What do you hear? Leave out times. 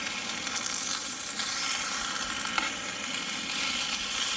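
Steak, potatoes and jalapeños sizzling steadily in a small non-stick camp frying pan over a canister stove, with now and then a knife scraping and tapping in the pan as the food is turned.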